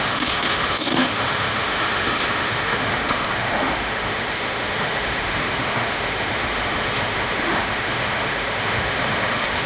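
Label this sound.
boiling pot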